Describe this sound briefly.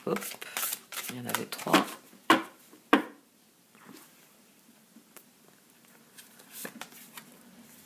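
A large gilt-edged Oracle de Kuan Yin oracle card deck being shuffled by hand, in quick runs of card flicks and slaps.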